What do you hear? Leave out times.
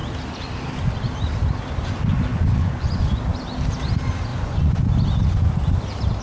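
Outdoor street ambience while walking on a sidewalk.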